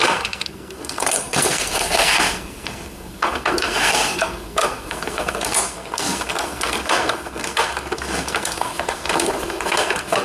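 Small screwdriver turning screws out of an Epson WorkForce inkjet printer's plastic side cover: faint, irregular small clicks and short scrapes as the bit works in the screw heads.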